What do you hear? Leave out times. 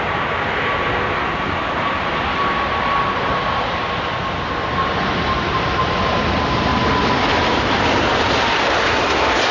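Airbus A340-500's four Rolls-Royce Trent 500 turbofans on a landing: the engine noise swells as the airliner passes on final approach, with a whine that slides slowly down in pitch. After touchdown.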